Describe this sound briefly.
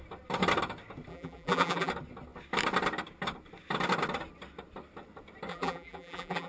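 Steel roller coaster climbing its chain lift hill.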